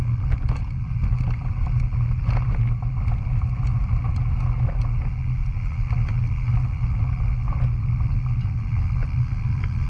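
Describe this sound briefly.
Wind buffeting the microphone of a bicycle-mounted GoPro while riding, a steady low rumble mixed with tyre noise on a dirt road. There are a few sharp clicks and rattles from the bike.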